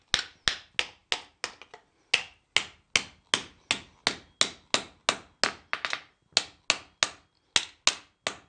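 Steel hand hammer striking red-hot thin sheet steel on the edge of an anvil, about three sharp ringing blows a second, forming a second fold in the sheet; the blows stop near the end.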